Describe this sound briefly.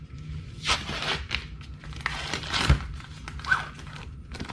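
Clear plastic film being peeled off a plastic meat tray, crinkling and tearing in several short bursts.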